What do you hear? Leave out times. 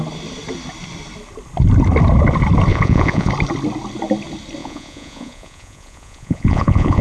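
Scuba diver breathing underwater through a regulator.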